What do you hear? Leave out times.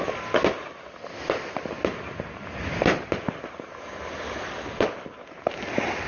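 New Year fireworks and firecrackers going off: a long run of sharp, irregularly spaced bangs.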